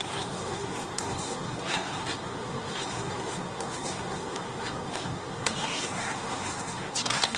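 Pages of a photo book being turned by hand: a few soft paper rustles and light taps over a steady low hiss.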